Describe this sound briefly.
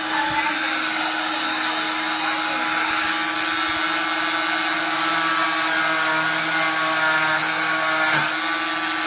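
Electric cast saw with a dust-extraction vacuum, running steadily while it cuts off a leg cast; a constant whine with a lower hum that keeps dropping in and out.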